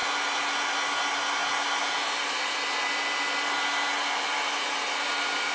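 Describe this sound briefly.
Small handheld electric dryer blowing steadily, with a constant motor whine, as it dries wet watercolour paint on paper.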